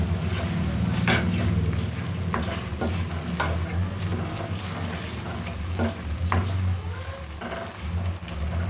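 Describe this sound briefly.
Chopped tomatoes frying in oil in a metal wok, sizzling steadily, while a spatula stirs and scrapes the pan, with scattered sharp knocks of the spatula against the metal. A steady low hum runs underneath.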